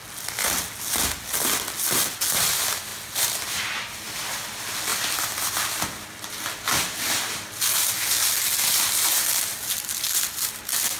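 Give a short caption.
Plastic wrapping being pulled and crumpled off a machine, crinkling throughout.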